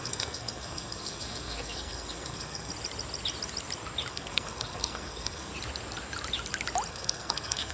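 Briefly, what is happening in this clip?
River water splashing and dripping as fish are worked out of a fishing net in the shallows.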